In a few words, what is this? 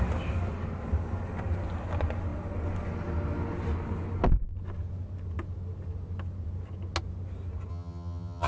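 car door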